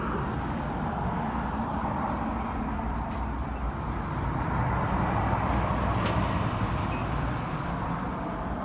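Road traffic: a steady tyre hiss that swells about halfway through and then eases off.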